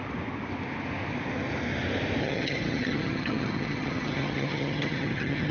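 Road traffic noise: a steady vehicle rumble that grows gradually louder, with a few short sharp clicks in the middle.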